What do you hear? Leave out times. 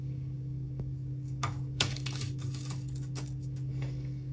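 A soft, crumbly gurabije cookie broken apart by hand, giving a few faint crackles and ticks as it splits and crumbs drop onto parchment paper.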